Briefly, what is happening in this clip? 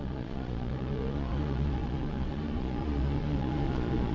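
Mercedes-Benz O405 city bus with an OM447h diesel and ZF 5HP500 automatic gearbox, heard from inside at the rear over the engine.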